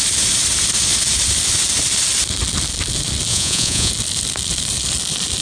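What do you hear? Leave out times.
Raw ground-beef patty sizzling loudly on an oiled, fire-heated flat rock.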